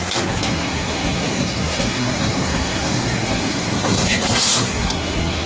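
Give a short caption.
Hyundai excavator's diesel engine running steadily.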